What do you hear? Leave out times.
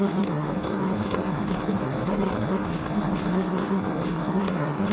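Vehicle driving at a steady speed on a wet road, heard from inside the cab: an even drone with a constant low hum over tyre and road noise.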